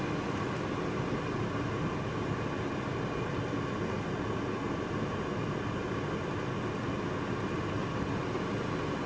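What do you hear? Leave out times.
Steady rush of a BMW E36's climate control blower pushing cold air-conditioned air, over the engine idling, heard inside the car's cabin; the blower runs without cutting out.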